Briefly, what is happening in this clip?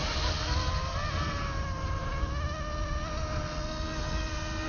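Whine of a small electric RC helicopter's brushless direct-drive main-rotor motor and tail motor flying some way off.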